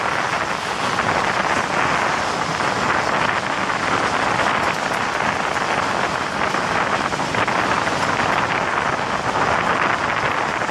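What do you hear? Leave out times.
Train running at speed, heard from aboard a moving passenger coach: a steady rumble of wheels on rail with clickety-clack over the rail joints.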